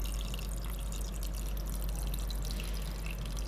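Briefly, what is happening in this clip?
Water trickling and dripping steadily as the USB mini fish tank's pump circulates it back into the tank, over a steady low hum.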